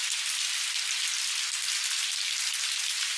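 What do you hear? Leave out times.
Steady patter of rain: an even hiss full of fine crackles, with no low rumble.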